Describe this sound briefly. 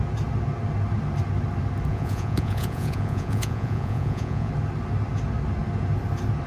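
A steady low hum, with faint scattered ticks and rustles of thick foil Upper Deck Artifacts hockey cards being shuffled through in the hands.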